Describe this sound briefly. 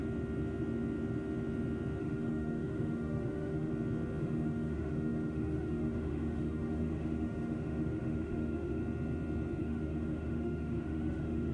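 Cabin noise of a Boeing 737-800 climbing after takeoff: the CFM56-7B turbofan engines give a loud, steady drone mixed with airflow noise, with several constant humming tones held throughout.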